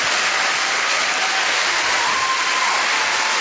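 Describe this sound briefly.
Steady audience applause from a large theatre crowd.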